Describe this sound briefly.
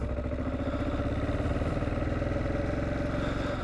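2009 Kawasaki KLR650's single-cylinder engine running under way.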